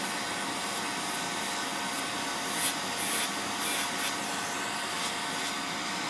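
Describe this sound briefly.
Podiatry nail drill running steadily with a whine of several fixed tones over a hiss, its small bit grinding down a thickened, fungus-infected toenail.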